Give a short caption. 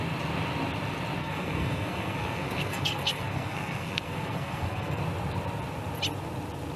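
Steady road and engine noise of a car driving at highway speed, heard from inside the cabin, with a few light clicks scattered through it.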